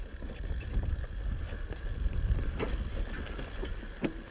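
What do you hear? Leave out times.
Hope HB160 mountain bike descending a rocky trail: a continuous rumble of tyres and wind on the microphone, broken by frequent sharp clacks and rattles as the bike hits rocks and roots.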